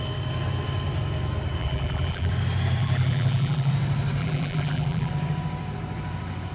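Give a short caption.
Class 68 diesel-electric locomotive's V16 diesel engine running as the train passes and draws away.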